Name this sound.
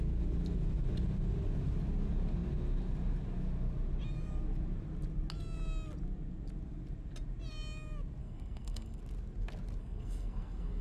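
cat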